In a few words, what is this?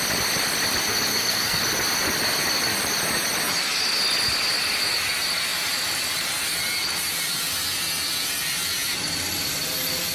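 angle grinder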